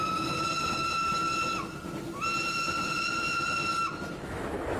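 Train locomotive whistle blown twice, two long steady blasts with a short break between, over the low running noise of the train.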